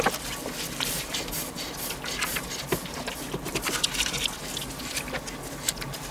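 Soft, irregular clicks and squishes of nitrile-gloved hands folding a raw bacon weave over its meat filling on a wooden cutting board, over a low steady hum.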